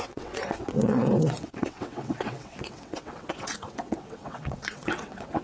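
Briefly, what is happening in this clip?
Close-miked chewing of gelatinous pork trotter skin and tendon: wet mouth clicks and lip smacks scattered through.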